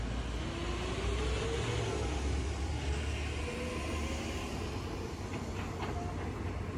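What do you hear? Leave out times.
Hiroshima Electric Railway streetcars running on street track amid city traffic: a rumble of wheels and motors.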